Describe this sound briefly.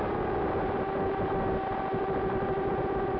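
Moby X4 FPV racing quadcopter's brushless motors and propellers whining, heard from the onboard RunCam 2 camera.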